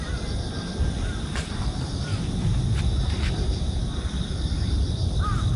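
Outdoor ambience: a steady low rumble under a thin, steady high insect drone, with a few short chirps and a louder pair of chirps near the end.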